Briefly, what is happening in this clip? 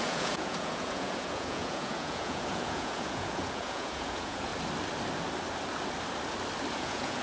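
Canal water surging out of the Bhadra tunnel outlet and churning in a stone basin: a steady, heavy rush of turbulent water.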